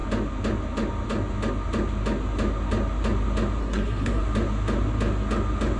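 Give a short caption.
Vevor diesel air heater running in its warm-up cycle.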